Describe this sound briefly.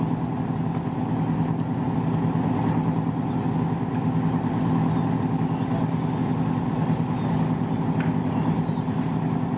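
A moored motor boat's engine idling steadily, a constant even drone.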